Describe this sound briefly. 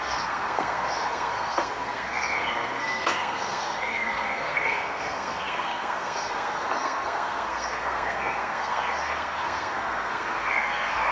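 Small birds chirping and calling over and over over a steady hiss.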